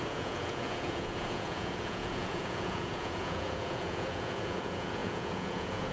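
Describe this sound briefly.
Kubota DC-105X combine harvester running steadily: its diesel engine and harvesting machinery make a dense, continuous machine noise.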